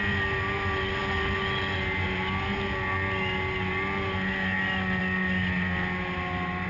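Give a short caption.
Snowmobile engine running steadily under way.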